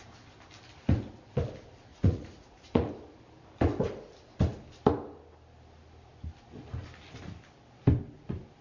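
A French Bulldog puppy scuffling and pouncing on a toy on a blanket-covered floor: a run of irregular soft thumps and knocks, about ten in all, with a pause for a couple of seconds near the end.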